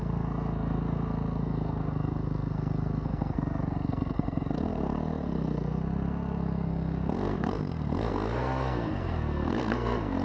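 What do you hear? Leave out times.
Honda CRF450 dirt bike's single-cylinder four-stroke engine running under way.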